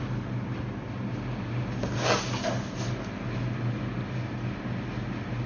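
Steady low hum in the background, with a brief swishing hiss about two seconds in.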